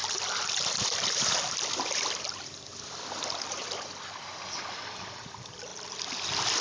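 Shallow water washing gently on a sandy shore, a steady hiss of moving water that swells again near the end.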